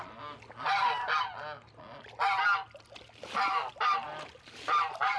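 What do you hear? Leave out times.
A flock of white domestic geese honking loudly, call after call, with many calls overlapping.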